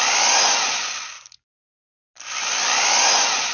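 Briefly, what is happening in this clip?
Cordless drill driving three screws into wood, one after another.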